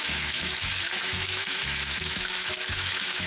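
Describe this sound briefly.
Soy-sauce-glazed thin-sliced pork belly sizzling as it is scraped from a frying pan onto a hot griddle plate with a wooden spatula.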